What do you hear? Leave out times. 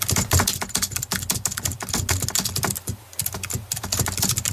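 Rapid, irregular clicking like typing on a keyboard, over a low hum.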